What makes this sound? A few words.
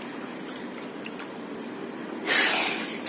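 water splash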